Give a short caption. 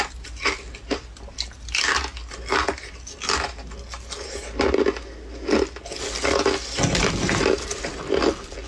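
Hard ice being bitten and chewed close to the microphone.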